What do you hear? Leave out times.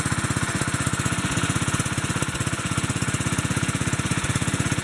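Kohler K91 single-cylinder four-horsepower engine on a 1957 Wheel Horse RJ-35 running steadily, driving the belt and variable speed pulley.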